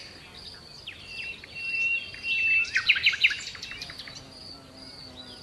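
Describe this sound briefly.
Birdsong: several birds singing in turn with chirps, whistled phrases and fast trills, over a faint, steady, high pulsing in the background.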